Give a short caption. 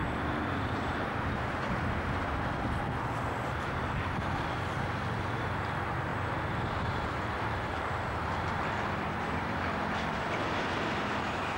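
Steady highway traffic noise and wind, with the diesel engine of a Link-Belt LS-518 crawler crane working through it at times.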